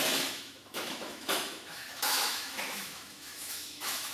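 A string of about six sharp, noisy rustling knocks at uneven intervals as a box and its contents are handled and set down on the floor.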